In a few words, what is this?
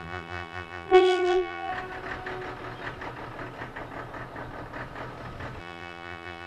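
railbus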